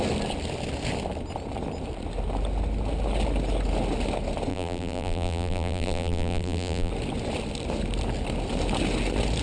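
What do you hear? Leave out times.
Wind buffeting the microphone of a camera mounted on a vehicle, in irregular low thumps, over the rumble and rattle of the vehicle moving along a rough gravel track.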